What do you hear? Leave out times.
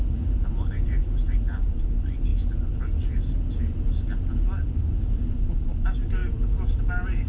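Steady low road rumble inside a moving vehicle, with indistinct voices coming and going over it.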